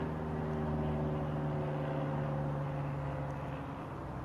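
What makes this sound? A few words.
engine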